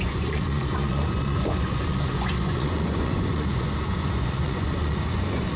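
Fishing boat's engine idling, a steady low hum, with water lapping at the hull and a few faint ticks.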